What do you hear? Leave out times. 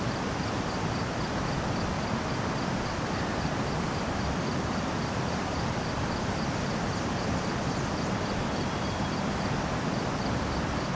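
Steady, even rushing noise with no breaks, and a faint high ticking repeating at an even pace above it.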